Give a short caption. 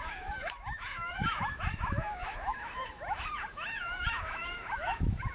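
A pack of coyotes in a group yip-howl chorus: many voices overlapping in wavering, bending howls and yips throughout.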